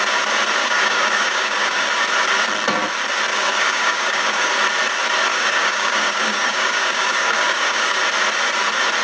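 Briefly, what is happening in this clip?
P-SB7 spirit box sweeping radio stations in reverse sweep, played through stereo speakers: a steady hiss of radio static at an even level, with two brief faint clicks.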